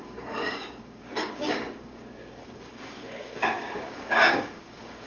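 A few short household clinks and clatters, off and on, the loudest about four seconds in.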